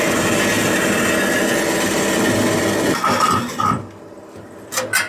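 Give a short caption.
Vertical bandsaw cutting through a metal snowmobile expansion-chamber exhaust pipe.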